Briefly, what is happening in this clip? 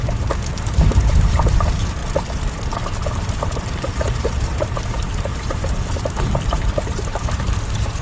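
Water trickling and pouring in a small pond, with scattered small drips and ticks over a low rumble.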